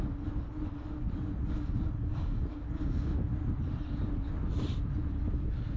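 Wind buffeting the microphone of a moving bicycle, with tyre and road rumble and a steady low hum.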